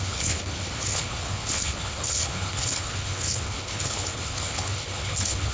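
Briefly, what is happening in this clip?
Double-edge safety razor scraping through a day's stubble on lathered skin.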